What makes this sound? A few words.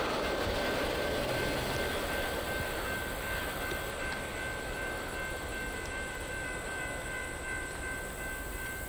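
steam train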